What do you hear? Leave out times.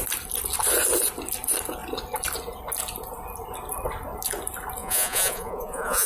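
Close-miked eating of instant noodles: several loud, noisy slurps as mouthfuls of noodles are sucked up from chopsticks.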